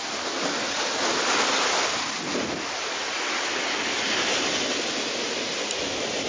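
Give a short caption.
Ocean surf breaking and washing up a black-sand beach, rising and falling in slow swells as the waves come in, with some wind on the microphone.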